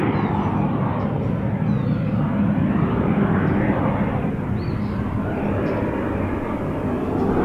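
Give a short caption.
Cirrus SF50 Vision Jet's single Williams FJ33 turbofan at takeoff power as the jet rolls down the runway, lifts off and climbs away. A steady, loud jet rush with a low hum underneath, its tone sweeping up and down in a slow swishing pattern as the aircraft moves.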